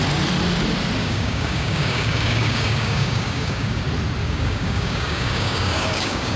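City street traffic: a steady rumble of passing vehicles, motorcycles among them.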